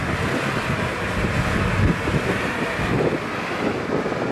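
Wind rushing and buffeting on the microphone, with an off-road vehicle's engine running underneath.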